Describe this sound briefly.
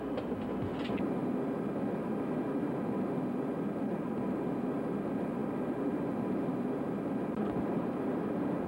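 Steady drone of jet airliner cabin noise, an even low rumble.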